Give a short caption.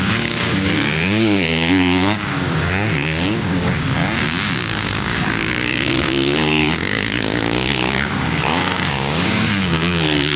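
Motocross bikes racing: engines revving up and down through the gears as riders accelerate and back off, with more than one bike heard at a time.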